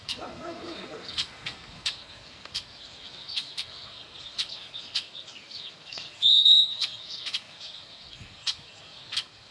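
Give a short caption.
Open-air ambience of birds chirping, dotted with short sharp clicks.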